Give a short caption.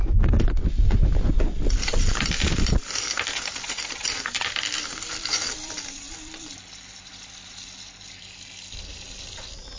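Dense clattering and clinking of small hard objects in two long spells with a near-silent pause between them, with a few short high beeps.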